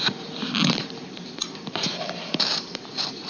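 Small plastic toy dolls being moved by hand: rustling and handling noise with a few sharp clicks and taps.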